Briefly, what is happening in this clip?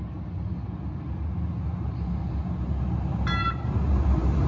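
Calgary Transit C-Train light-rail train approaching and passing close by, a low rumble of wheels and motors that grows steadily louder.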